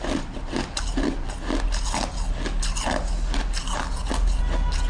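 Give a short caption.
Close-miked crunching of packed shaved ice being bitten and chewed: a long irregular run of crisp crunches, some much louder than others.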